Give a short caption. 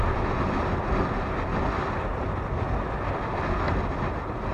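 Wind rushing over an action camera's microphone on a moving motorcycle, a steady low rumble, with the motorcycle's engine running underneath.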